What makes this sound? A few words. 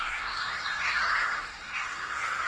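crow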